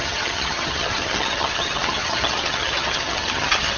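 Small garden-pond waterfall splashing steadily into the pond.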